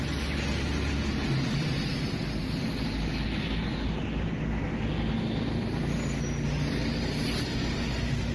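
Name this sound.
engine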